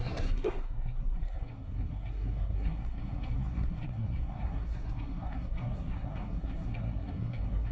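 Volvo B8RLE single-deck bus's diesel engine running as the bus pulls away, heard from the driver's seat, with the turn indicator ticking about twice a second. A brief sharp burst of noise comes about half a second in.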